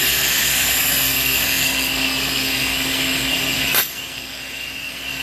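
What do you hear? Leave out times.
PADE CNC tenoning machine running its cutting program on a wooden rail: a steady machine din.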